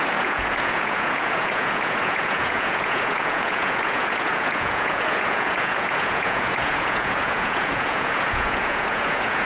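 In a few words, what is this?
audience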